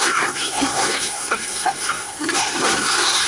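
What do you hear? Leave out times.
Hands squeezing and kneading wet, gritty sand-cement mix in a plastic bucket: a continuous crunchy, squelching crackle broken by small clicks and crumbles.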